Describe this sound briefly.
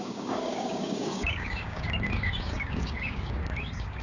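Outdoor ambience: birds chirping faintly in short scattered calls over a steady hiss.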